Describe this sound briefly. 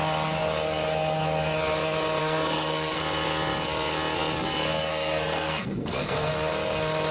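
Hedge trimmer running steadily while cutting bushes.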